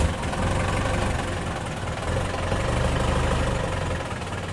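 Jeepney engine idling steadily with a low, even drone.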